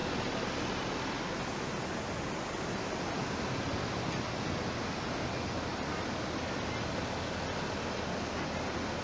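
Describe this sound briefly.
Fast-flowing floodwater rushing by, a loud steady wash of noise.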